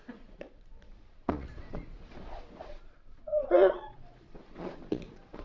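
Hushed room with scattered small knocks and rustles from people shifting about and handling the camera, with a thump about a second in; a voice says 'my god' in between.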